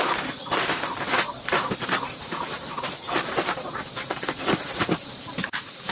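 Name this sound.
plastic sacks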